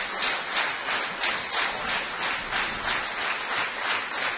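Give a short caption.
Concert audience applauding.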